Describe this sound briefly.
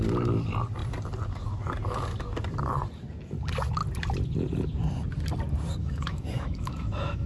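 A French bulldog chewing and biting an octopus toy in shallow water.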